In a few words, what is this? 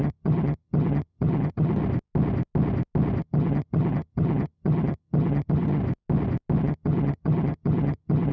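noise pulses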